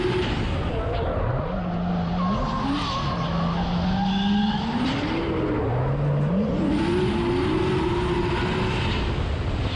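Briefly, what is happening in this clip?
Nissan Skyline R32's engine revving hard in repeated climbing bursts that drop away as the throttle lifts, with tyres skidding and squealing.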